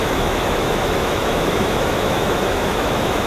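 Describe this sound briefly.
A steady, unbroken rushing noise, fullest in the lower middle, with no distinct events in it.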